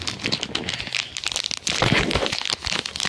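Foil trading-card booster pack being crinkled and torn open by hand: a dense run of crackles that gets busier about halfway through.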